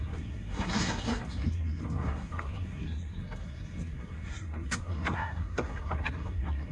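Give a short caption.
Chickens clucking, with scattered light clicks of a hand tool on a tractor's hydraulic pipe fitting.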